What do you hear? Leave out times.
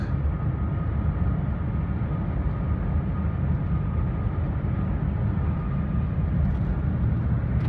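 Steady road noise inside a moving car's cabin: a low rumble of tyres and engine with a faint steady whine.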